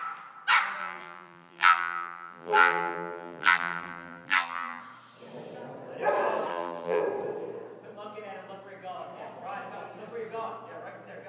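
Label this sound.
dog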